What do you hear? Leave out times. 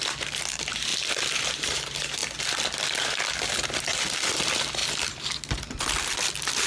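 Paper wrapping crinkling and rustling with scattered small clicks as a packaged item is unwrapped by hand.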